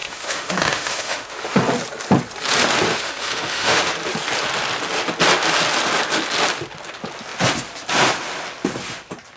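Plastic bubble wrap and stretch-wrap film crinkling and rustling in irregular bursts as they are pulled and handled.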